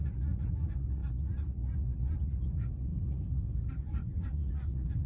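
Domestic ducks quacking repeatedly in short, irregular calls over the steady low rumble of the vehicle carrying them up a dirt road, heard from inside the vehicle.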